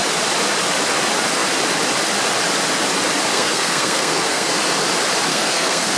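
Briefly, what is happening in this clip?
Stream water rushing steadily over a shallow rocky bed, an even hiss without breaks.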